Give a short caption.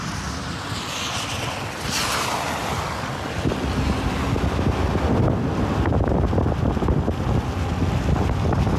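Wind buffeting the microphone: a loud, fluttering rumble that swells and eases throughout.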